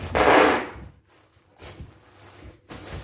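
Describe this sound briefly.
Brown packing tape being unrolled and pulled off its roll.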